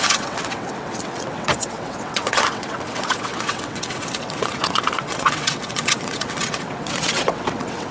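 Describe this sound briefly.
Keys jangling, with small metal items clinking and rattling in short, irregular bursts.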